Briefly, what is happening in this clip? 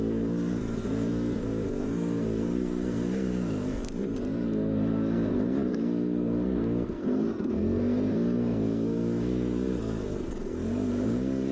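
KTM 300 XC two-stroke single-cylinder dirt bike engine riding a trail, its revs constantly rising and falling as the throttle is worked.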